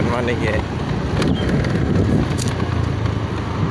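Wind buffeting the microphone while riding along a road, a steady low rumble with road traffic underneath.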